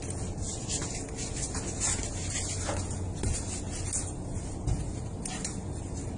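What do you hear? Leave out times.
Metal clinks and taps from a worker handling fittings on ammonia refrigeration pipework.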